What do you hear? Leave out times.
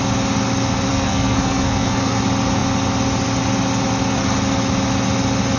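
Case 1570 tractor's diesel engine running steadily under load while pulling a five-bottom plow, with an even, unchanging note.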